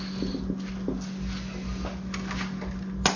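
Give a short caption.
Light clicks and knocks of a power cord and its plug being handled at a table saw.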